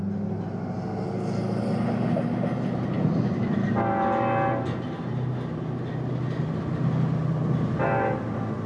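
An A-10 Thunderbolt II jet passes with a high whine over a steady low drone. A horn sounds twice: a blast of nearly a second about three and a half seconds in, and a short one near the end.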